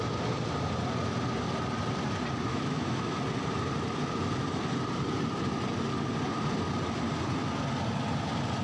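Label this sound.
combine harvester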